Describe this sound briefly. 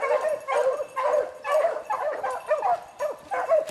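A pack of beagles baying as they run a rabbit's track: many short cries overlapping in a continuous chorus that never breaks. This is the hounds giving tongue on the scent during the chase.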